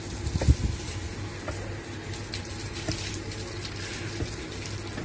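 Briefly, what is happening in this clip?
Water from a garden hose splashing over a water buffalo's back and running off onto a brick floor, with a few short thumps.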